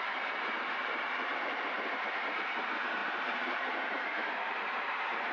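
Steady cabin noise of a Zenith CH750 Cruzer light aircraft in level flight: engine and airflow blend into an even, unchanging drone.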